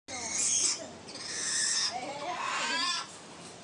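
Black-headed caique giving two harsh, loud screeches, then a wavering, warbling call. The sound starts after a brief dropout at the very start.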